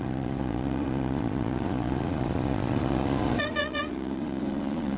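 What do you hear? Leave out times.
1958 Kenworth log truck under load with three logs, its diesel engine pulling steadily through the back drop exhaust manifold, the engine note growing louder as it approaches and passes.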